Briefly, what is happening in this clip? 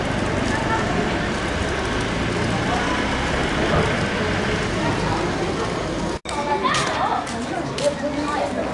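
Outdoor street ambience: a steady noise bed with indistinct voices.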